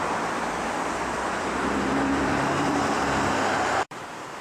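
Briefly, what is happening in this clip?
Street traffic.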